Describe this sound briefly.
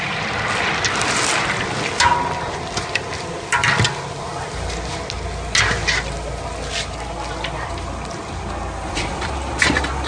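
Noodles frying in a large wok of hot oil, a steady sizzle, stirred with a wire-mesh spider strainer that scrapes and knocks sharply against the metal wok several times.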